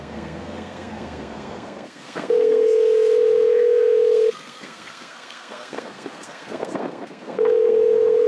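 Telephone ringback tone: a call ringing at the other end, heard as two steady, single-pitched tones about two seconds long and about three seconds apart.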